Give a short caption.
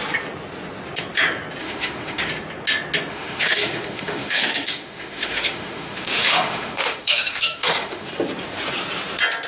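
Irregular clicks, taps and rattles of wiring and plastic clips being handled against the sheet-metal frame of an air-conditioner unit, with a few sharper, louder clicks scattered through it.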